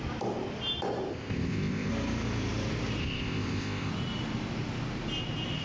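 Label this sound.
cleaver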